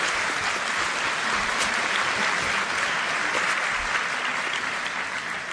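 Audience applauding steadily after a lecture ends, the clapping dying away near the end.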